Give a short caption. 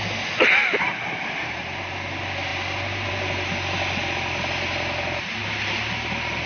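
JCB backhoe loader's diesel engine running steadily while its front loader bucket works a pile of stone chips.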